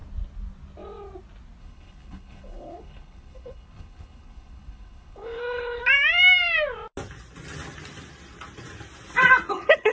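Kitten giving a few faint mews, then one long meow that rises and falls in pitch about five and a half seconds in. Near the end comes a quick run of short, sharp pitched sounds.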